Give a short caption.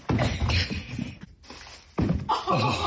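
Stacked toilet paper rolls knocked over by a cat, thudding and tumbling onto a wooden floor, in several short bursts with pauses between.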